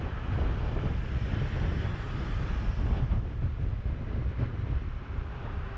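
Wind buffeting a GoPro microphone carried along at electric-unicycle riding speed: a loud, constant, low, gusting noise.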